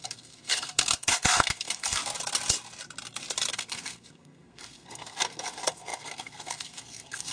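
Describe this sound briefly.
Handling noises as a large 3D-printed plastic hopper is taken off the printer's glass bed: scattered clicks and knocks.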